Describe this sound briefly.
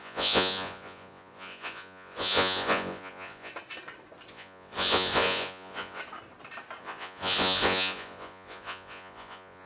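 Boxing-gloved punches landing on a hanging heavy bag, with the bag's chain and hook clinking at the hits.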